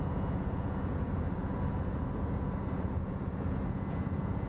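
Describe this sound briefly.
Noto Railway NT100 diesel railcar running along the line, heard from inside the cab: a steady engine drone with wheel and rail noise.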